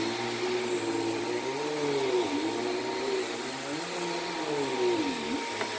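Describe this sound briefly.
Bissell PowerForce bagless upright vacuum running on carpet.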